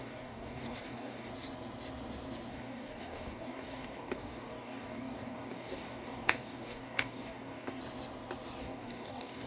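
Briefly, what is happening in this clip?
Plastic screen protector film being applied to the LCD screen of an Elegoo resin 3D printer: soft rubbing and scraping as it is pressed and smoothed down.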